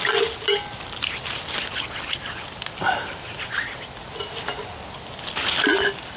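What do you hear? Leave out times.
Handling noises in dry leaf litter: scattered rustling and crunching with a few sharp clicks and knocks.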